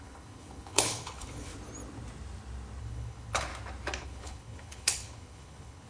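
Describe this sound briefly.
Kiev-19 35 mm SLR camera being worked by hand: a string of sharp mechanical clacks and clicks from its shutter, winding and lens mount, with a Kalimar 35–70 mm zoom lens being fitted. About seven clicks.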